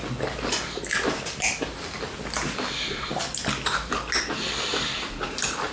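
Eating sounds of a plantain fufu with ogbono and egusi soup mukbang: irregular wet clicks and smacks of mouths chewing and swallowing, several a second.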